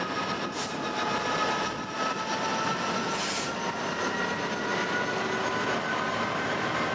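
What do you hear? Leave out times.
Class 66 diesel-electric freight locomotive, with its two-stroke V12 engine, pulling away under power, with a whine that climbs steadily in pitch as it gathers speed.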